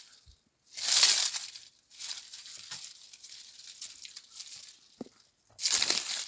Sound effects > Natural elements and explosions
Dry Leaf Rustling
This is just a dead branch I found outside and took the time to record the movement of.
Blowing, Crackling, Dry, Field, Foley, Leaves, Nature, Rustliung, Trees, Wind